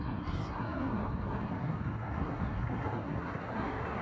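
Red London double-decker bus driving past in road traffic: a loud, steady low rumble of engine and tyre noise.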